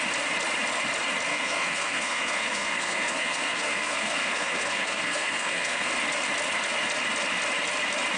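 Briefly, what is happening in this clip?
5-inch gauge live steam BR Standard Class 4 tank locomotive running fast on a rolling road: a rapid, even clatter of exhaust beats, valve gear and rollers. Over it is a steady hiss of steam from the cylinder drains, which are slow to close because oil in the cylinders makes them stick.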